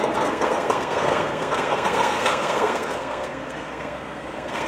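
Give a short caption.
Sheet metal crashing, scraping and clattering as a Volvo tracked excavator's grapple tears roofing off a shed.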